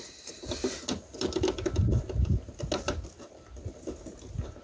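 Plastic wiring-harness connector plugs being handled and pushed into a connector frame in a car's door pillar: a scatter of small, sharp plastic clicks and taps with the rustle of hands working.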